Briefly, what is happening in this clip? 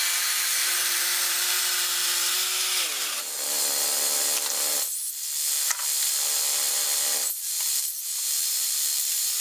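Portable band sawmill's gasoline engine running with the band blade cutting along a log.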